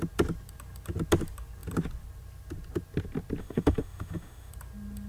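About a dozen irregular clicks of a computer mouse and keyboard as points are picked and entered in a CAD program, over a low steady hum.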